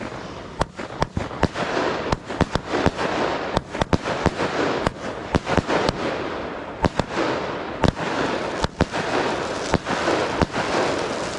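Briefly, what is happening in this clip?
Röder 'Danke' 16-shot firework battery.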